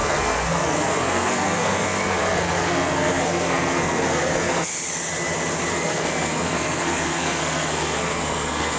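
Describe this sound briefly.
Class 166 diesel multiple unit running along the platform close by: its diesel engines and wheels on the rails make a loud continuous noise. A thin high squeal comes in during the later part.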